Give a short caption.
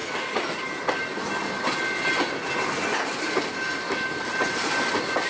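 Rail tank cars of a freight train rolling past, their steel wheels clattering and clicking over the rail joints, with a steady high-pitched ring over the clatter.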